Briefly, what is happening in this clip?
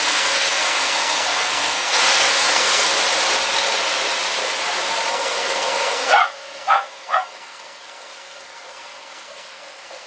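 Several Lionel O-gauge toy trains running on three-rail track: a steady rolling clatter with a hum and a motor whine.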